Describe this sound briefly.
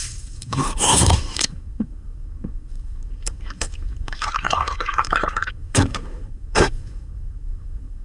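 Kitchen sounds in quick succession.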